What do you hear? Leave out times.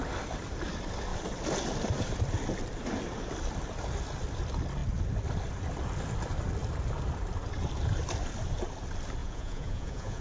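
Wind buffeting the microphone with a low, uneven rumble, over the steady wash of sea waves.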